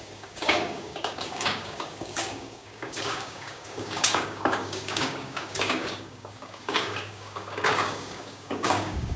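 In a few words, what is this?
footsteps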